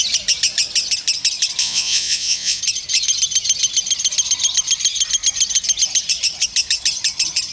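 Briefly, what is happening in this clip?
Lovebird singing in the long, unbroken 'konslet' style.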